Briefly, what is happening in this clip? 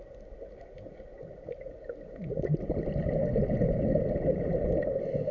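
Scuba diver breathing through a regulator, heard underwater.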